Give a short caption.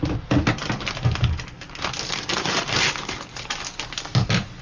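Crinkling of a plastic salad-kit bag as it is handled and cut open with scissors.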